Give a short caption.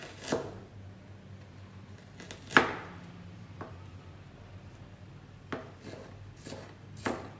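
Kitchen knife cutting ginger on a plastic cutting board: a few separate cuts.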